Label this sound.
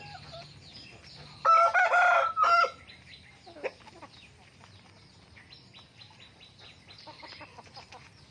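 rooster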